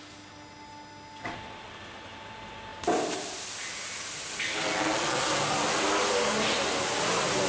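Rotary-arm stretch wrapping machine at work: a quieter machine hum with a single click about one and a half seconds in, then, about three seconds in, a sudden loud, noisy mechanical rush as the wrapping arm runs and stretch film is drawn onto the pallet, growing louder again about a second later.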